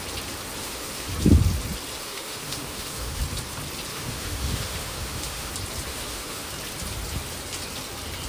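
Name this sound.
rain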